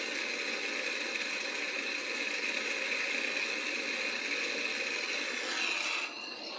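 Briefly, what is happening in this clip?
Hand-held gas torch burning with a steady hissing flame while it heats a copper pipe joint for soldering the fridge condenser to the compressor's discharge pipe.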